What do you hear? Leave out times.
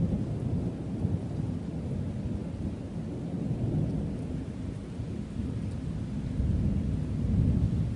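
Steady rain with a long roll of thunder.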